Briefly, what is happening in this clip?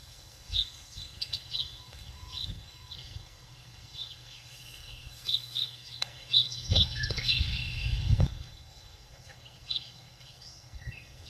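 Small birds chirping and calling, many short high notes scattered throughout.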